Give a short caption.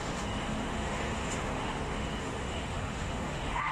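Chickens calling: a few short, nasal, honk-like squawks spread out over the stretch.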